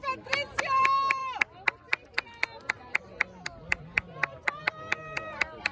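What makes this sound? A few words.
clapping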